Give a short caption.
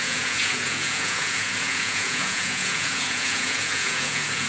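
Water from a tap gushing hard into standing water, a steady splashing rush that churns the surface into bubbles.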